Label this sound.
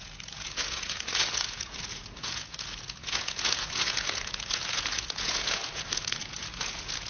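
plastic bag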